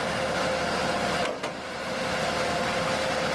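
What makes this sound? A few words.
tie crane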